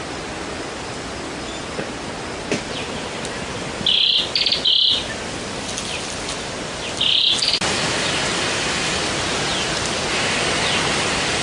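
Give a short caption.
A wild bird calling.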